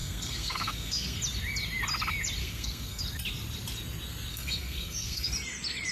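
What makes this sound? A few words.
frog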